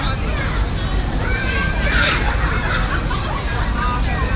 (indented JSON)
{
  "title": "Daan Forest Park, 大安區 - Children Playground",
  "date": "2015-06-26 21:37:00",
  "description": "Children Playground, in the park",
  "latitude": "25.03",
  "longitude": "121.54",
  "altitude": "16",
  "timezone": "Asia/Taipei"
}